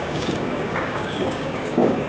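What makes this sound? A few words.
knocks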